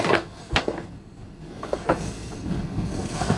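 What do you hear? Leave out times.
Paper shopping bag rustling and crinkling as it is handled and lifted, with a few sharp knocks.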